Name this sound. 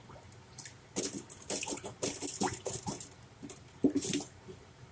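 kitchen utensils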